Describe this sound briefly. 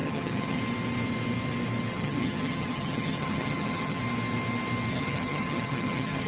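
South Korean Shin Nong rice milling machine running steadily, a constant loud mechanical hum with a high steady whine over it, while milling rice.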